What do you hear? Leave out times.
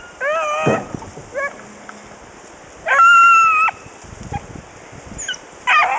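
Hunting hounds baying on a scent trail: a string of short barks and yelps all through.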